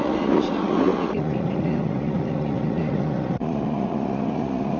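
Steady road and engine noise inside a taxi cabin moving at highway speed.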